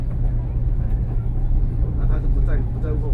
Taiwan High Speed Rail - Train speed up
Train speed up, Sony PCM D50 + Soundman OKM II
Yuanchang Township, 雲172鄉道, 26 July 2013, ~20:00